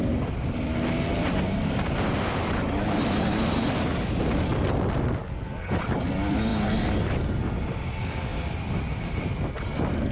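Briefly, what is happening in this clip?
Kawasaki KDX220's two-stroke single-cylinder engine under way, revving up and down repeatedly as the throttle is worked, with wind rushing over the helmet-mounted microphone.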